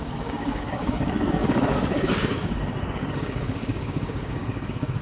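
Steady outdoor rumble of road traffic with wind noise on a phone microphone, with a brief change about two seconds in where the footage cuts.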